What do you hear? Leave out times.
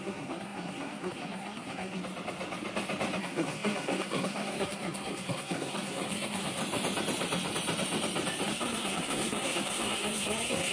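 16 hp Russell steam traction engine working under way, its exhaust chuffing in rapid beats.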